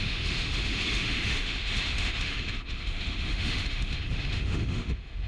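Strong wind buffeting the camera's microphone: a loud, gusty rumble with hiss, easing briefly about five seconds in.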